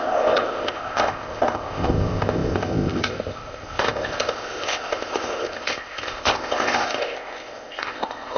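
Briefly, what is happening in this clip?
Skateboard wheels rolling on concrete, with sharp clacks from the board's pops and landings.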